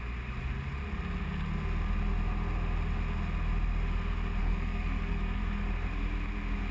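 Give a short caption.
ICP Savannah light aircraft's engine and propeller droning steadily.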